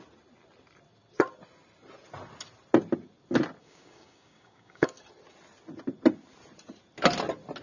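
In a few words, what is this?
ratchet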